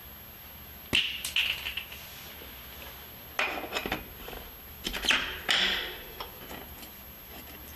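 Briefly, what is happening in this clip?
Hand tools and bicycle parts being handled during a bike build: irregular clicks and metallic knocks.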